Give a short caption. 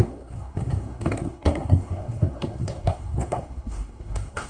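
Small precision screwdriver clicking and tapping against the tiny screws and plastic frame of a mobile phone as it is screwed back together: a run of irregular light clicks.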